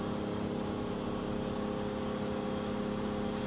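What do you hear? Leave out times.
Ore-processing mill machinery running.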